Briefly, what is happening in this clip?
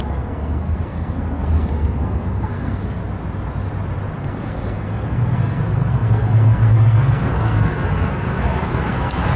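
Road traffic passing through a city intersection: cars and a city bus driving by, engines rumbling low and tyre noise swelling.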